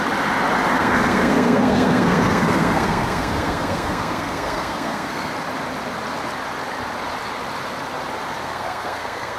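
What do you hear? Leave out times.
Steady rush of a fast-flowing river.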